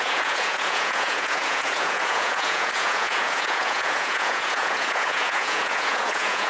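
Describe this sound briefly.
Audience applauding steadily, a dense, continuous clapping that does not let up.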